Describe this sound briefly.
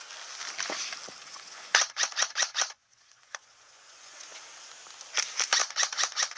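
Airsoft M16 rifle firing rapid semi-automatic shots in two strings.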